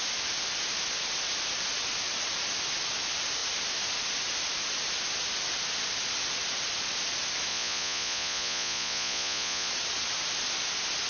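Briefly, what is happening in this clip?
Loud, steady hiss of static, brightest in the high end, with nothing else heard through it.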